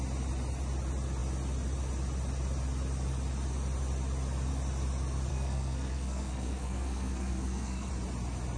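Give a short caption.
Cessna 152's four-cylinder Lycoming engine and propeller heard from inside the cabin in flight: a loud, steady drone with constant airflow noise.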